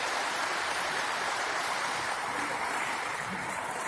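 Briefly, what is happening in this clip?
Crowd applauding and cheering in a large sports hall, slowly dying down.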